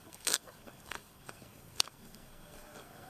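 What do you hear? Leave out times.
Close-up crunching bites and chewing into a crisp raw green vegetable dipped in a chunky nut sauce.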